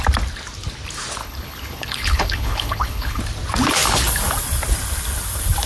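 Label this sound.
fishing rod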